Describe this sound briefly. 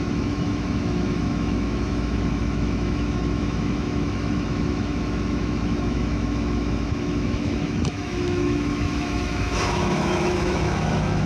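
Automatic tunnel car wash machinery heard from inside the car: a steady mechanical hum with water spraying on the windows.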